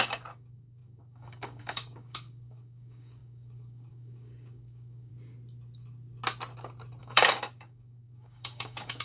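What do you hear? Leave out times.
Hard plastic shape blocks clacking against a plastic toy elephant shape sorter: scattered sharp clicks and knocks.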